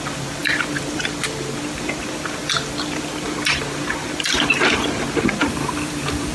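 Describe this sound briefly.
A person chewing and smacking on peeled crawfish and shrimp, with scattered small clicks and crunches of shells being picked apart by hand.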